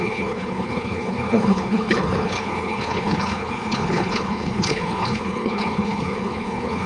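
Electric stand mixer with a rotating bowl and dough roller, running steadily as it kneads bread dough in its first mixing cycle. A few light clicks can be heard over it.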